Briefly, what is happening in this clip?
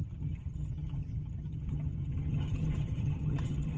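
Car driving, heard inside the cabin.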